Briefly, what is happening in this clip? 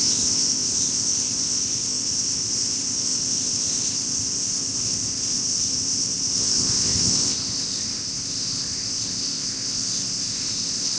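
Chorus of summer-evening insects, crickets or similar, as a steady high-pitched trill.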